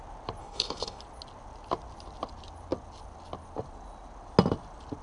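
Light clicks and knocks of the air cleaner cover and filter element being handled and taken off a small 168F diesel engine, with a louder short clatter near the end.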